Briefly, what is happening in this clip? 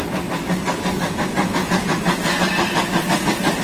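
Narrow-gauge steam locomotive working steadily as it pushes a snowplough through deep snow, growing gradually louder as it draws nearer.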